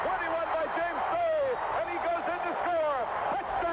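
A man's excited play-by-play football commentary, high-pitched and continuous, over crowd noise.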